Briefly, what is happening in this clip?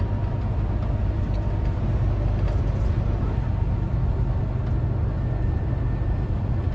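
Volvo B9TL double-decker's rear-mounted six-cylinder diesel and road noise, heard inside the upper deck as a steady low drone.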